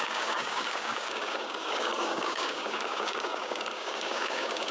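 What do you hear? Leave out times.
Mountain bike riding along a dirt singletrack trail: tyres rolling over dirt and stones and the bike rattling.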